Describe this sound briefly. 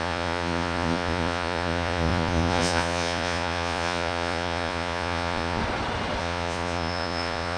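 Big American semi trucks driving past, their diesel engines running steadily.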